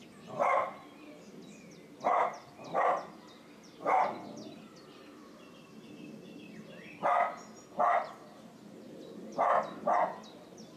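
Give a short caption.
A dog barking over and over.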